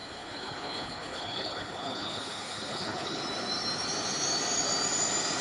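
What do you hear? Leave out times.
Pilatus PC-21's turboprop engine running on the ground, a Pratt & Whitney Canada PT6A turbine.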